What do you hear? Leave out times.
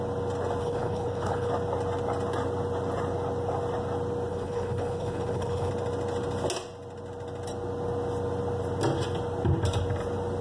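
Spoon stirring butter sauce in a stainless steel pot, with scattered light clicks and scrapes against the pot over a steady hum.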